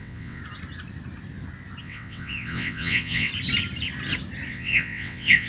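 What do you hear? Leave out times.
Red-vented bulbul calling.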